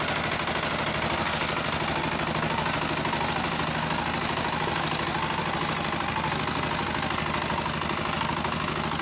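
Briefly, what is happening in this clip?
Two-wheel hand tractor's single-cylinder diesel engine running steadily as it pulls a trailer.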